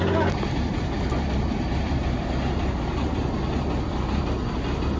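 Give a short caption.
Fishing boat's inboard engine running steadily with an even hum.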